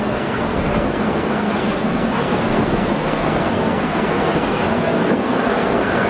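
Outboard-powered center-console boats, among them a Sea Chaser with a single Suzuki 350 hp outboard, running past at speed. The engine noise is mixed with the rush of hulls and wake through choppy water, and it grows a little louder near the end.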